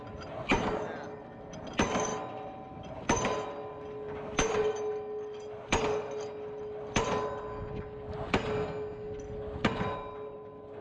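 Diesel pile hammer driving a steel H-beam pile, with steady blows about every 1.3 seconds. After each blow the steel pile rings on a lingering tone.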